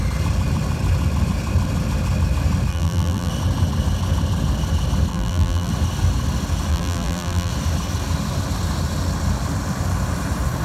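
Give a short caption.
Dense industrial noise drone, processed live from the sound of glass rattling inside a boiling pan.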